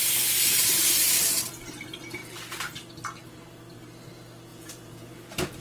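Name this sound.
kitchen sink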